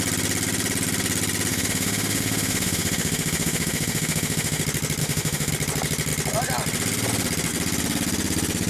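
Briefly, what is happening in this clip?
Four-wheeler ATV engine running, its speed rising and falling unevenly.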